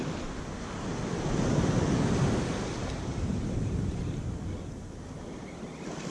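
Ocean surf washing up a sandy beach: a wave breaks and swells to its loudest about two seconds in, then fades as it draws back.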